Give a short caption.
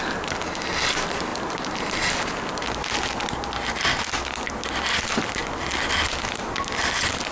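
Small carving gouge cutting shallow grooves into a section of green conifer wood, a run of short, irregular scraping cuts as shavings peel away.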